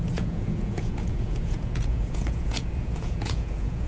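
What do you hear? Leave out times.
Stack of baseball trading cards being flipped through and slid off one another by hand, with irregular light clicks and snaps of card edges.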